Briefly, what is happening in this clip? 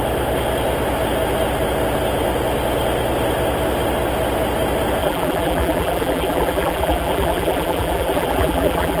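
Cummins N14 inline-six diesel in a semi tractor idling steadily, warming up after a cold start in near-freezing weather, with a steady high whine running over the engine note.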